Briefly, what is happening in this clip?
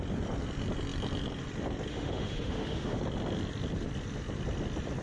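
Engine of a moving road vehicle running steadily, with wind buffeting the microphone as it rides along the road.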